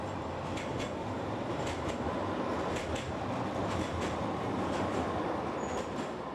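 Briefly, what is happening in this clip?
Istanbul T1 street tram passing close by.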